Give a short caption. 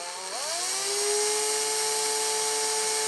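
Electric drill motor spinning up with a rising whine and running steadily as it bores a hole through a small piece of soft plastic pen lid.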